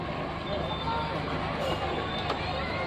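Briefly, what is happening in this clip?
A SEAT Ibiza's engine idling steadily under crowd chatter.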